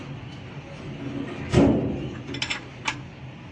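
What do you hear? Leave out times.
A steel spanner clinking against the bolts and release-lever adjusters of a Hino 500 truck's clutch pressure plate as they are worked by hand.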